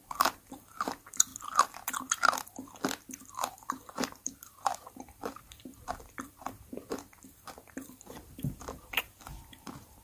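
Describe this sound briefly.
Close-up chewing of a hard candy-shelled sweet.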